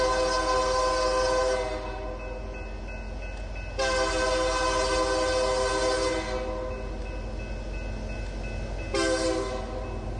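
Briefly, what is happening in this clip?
Horn of an approaching BNSF SD70MAC locomotive sounding a loud multi-note chord in six blasts.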